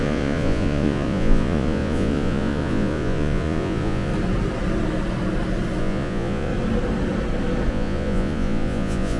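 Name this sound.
running water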